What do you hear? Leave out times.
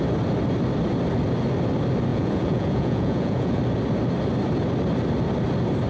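Steady cabin noise of a jet airliner at cruise altitude: engine and rushing-air noise heard from inside the cabin, with a low hum beneath it.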